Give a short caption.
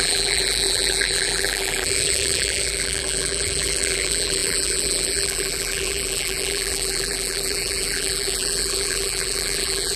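Nebulizer air compressor running steadily: a hum with a hiss.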